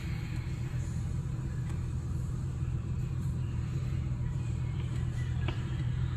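Steady low mechanical hum, with a faint click about five and a half seconds in and a brief high beep near the end.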